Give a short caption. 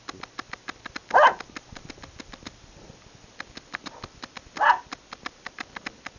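Puppy barking.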